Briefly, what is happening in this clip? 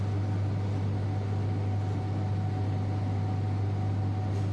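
Electric train running steadily, heard from inside the driver's cab: an even running drone with a constant low hum and a thin steady whine over it.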